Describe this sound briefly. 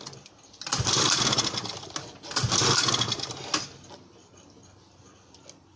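1977 Suzuki DT9.9 two-cylinder two-stroke outboard being started.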